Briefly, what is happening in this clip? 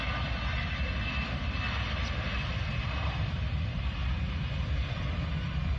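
Jet engines of an Air India Airbus A319 at takeoff power, heard from across the airfield.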